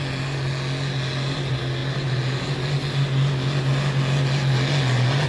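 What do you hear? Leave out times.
John Deere hot farm pulling tractor's engine running flat out as it drags a weight-transfer sled down the track.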